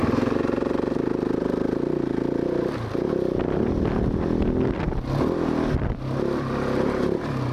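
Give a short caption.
Husqvarna 701 Enduro's single-cylinder engine under way on a dirt trail, its pitch repeatedly climbing as it accelerates and dropping back as the throttle eases.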